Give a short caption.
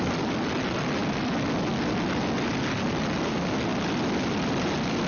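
Freefall wind rushing over a skydiving camera's microphone, loud and steady.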